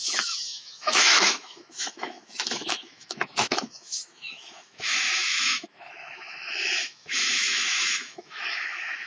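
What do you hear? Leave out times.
Latex duck balloon being blown up by mouth, starting at the beak.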